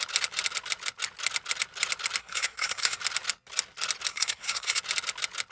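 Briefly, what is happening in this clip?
Typewriter keys clacking in rapid, steady runs.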